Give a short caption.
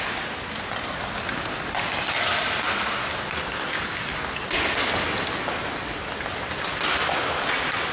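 Ice hockey skate blades scraping and hissing on the ice in repeated surges, with sharp clacks of sticks striking the puck.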